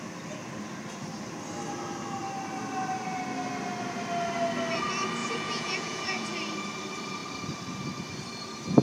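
Sydney Trains Millennium double-deck electric train moving slowly along the platform as it comes in to stop, its traction motors whining in several tones, one of them falling in pitch as it slows. A single sharp knock comes near the end.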